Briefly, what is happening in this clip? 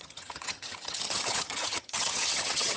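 Tissue paper crinkling and rustling as it is handled and folded.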